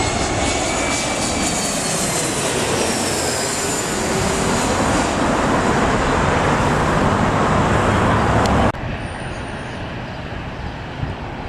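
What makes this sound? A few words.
jet airliner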